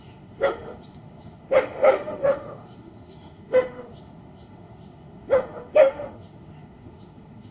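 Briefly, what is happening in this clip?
A dog barking, about eight short barks in irregular groups of one to three, with pauses between.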